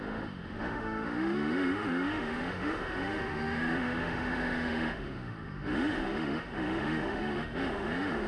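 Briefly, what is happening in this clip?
Yamaha YZ250F four-stroke single-cylinder motocross bike running hard around a track, the engine revving up and dropping back again and again as the throttle is opened and closed.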